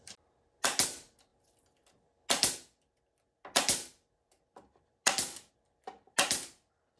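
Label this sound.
nail gun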